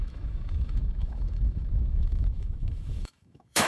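Wind buffeting the microphone in a steady low rumble, which cuts off abruptly near the end; about half a second later comes a single loud shotgun blast.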